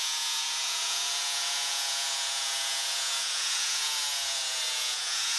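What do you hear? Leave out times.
Electric angle grinder with an abrasive disc grinding along a steel sword blade, a steady loud hiss of abrasion with the motor's whine dipping and rising again and again as the disc is pressed into the steel.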